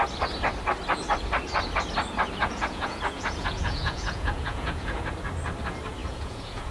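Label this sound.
train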